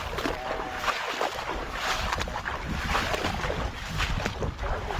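Wind buffeting the microphone, with irregular splashing and sloshing of shallow water as someone wades through weedy lagoon shallows.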